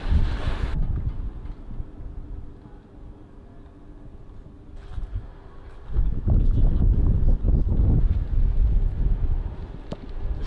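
Wind buffeting the microphone: a low, gusty rumble that eases off early on and comes back strongly from about five and a half seconds in, with a faint steady hum beneath it in the quieter stretch.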